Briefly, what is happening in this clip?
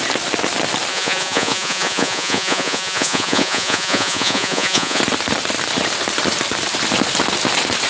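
Steady rain falling on wet ground, with many separate drops ticking close by.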